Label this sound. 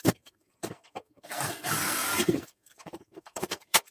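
electric drill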